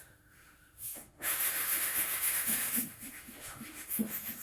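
Abrasive rasping of sandpaper rubbed by hand on a wooden chair. It starts about a second in, is loudest for a second or so, then goes on more softly in repeated strokes.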